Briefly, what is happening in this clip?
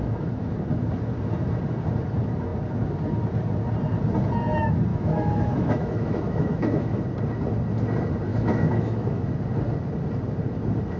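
JR West 521 series electric train running, heard from inside the car.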